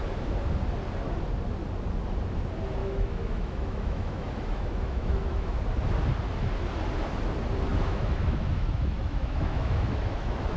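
Steady wind buffeting the microphone over the rush of the sea, heard from the deck of a cruise ship under way.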